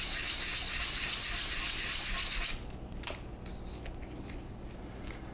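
320-grit sandpaper on a hand-held block rubbed over wooden revolver grip panels: a steady sanding hiss that stops abruptly about three seconds in. A few faint light rubs and ticks follow as the panels are handled.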